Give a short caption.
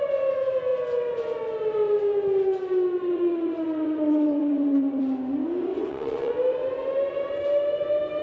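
Federal Signal Thunderbolt 1000 outdoor warning siren sounding its wail during a test.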